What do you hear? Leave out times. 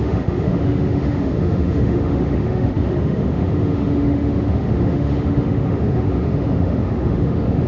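A long subway escalator running, giving a steady low mechanical rumble with a hum that comes and goes, and a few faint ticks.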